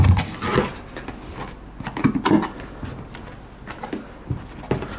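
Scattered rustles and light taps of packaging being handled during an unboxing, with one louder tap about two and a half seconds in.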